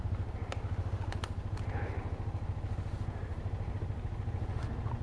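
A vehicle engine running steadily, a low pulsing rumble, with a few faint clicks over it.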